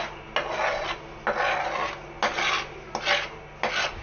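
Spatula stirring and scraping a thick peanut-butter fudge mixture in a steel pan, with a sharp knock of the spatula against the pan about once a second.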